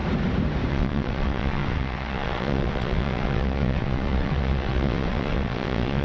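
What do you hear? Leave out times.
Outboard motor of a small fishing boat running steadily, a loud low rumble with rushing wind and water noise over the microphone.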